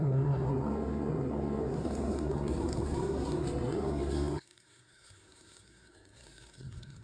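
A steady machine hum with many even overtones, cutting off suddenly about four and a half seconds in, followed by faint rustling.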